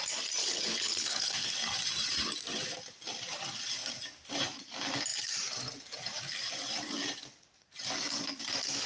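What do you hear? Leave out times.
Motorized Lego Technic sweeper running: its small electric motor and plastic gears whir while the spinning sweeper arm clacks loose Lego beams across a hardwood floor, with many sharp plastic clinks. The sound breaks off briefly several times.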